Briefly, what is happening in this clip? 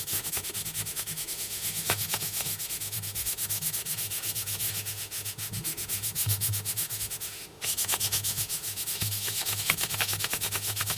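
Chalk pastel being rubbed back and forth across paper in quick scratchy strokes.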